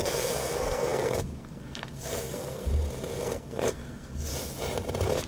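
A wooden comb drawn through hair close to the microphone in four scraping strokes: one long stroke at the start, then three shorter ones.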